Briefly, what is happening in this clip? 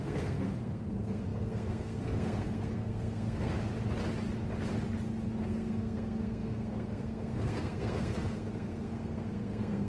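Alexander Dennis Enviro 200 bus, with its 6.7-litre diesel engine, heard from inside the passenger saloon while on the move.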